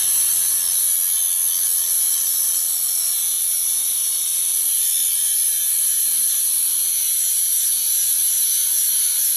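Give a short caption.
Angle grinder with an abrasive cut-off disc grinding through a steel disc lock: a steady, high-pitched grinding without a break.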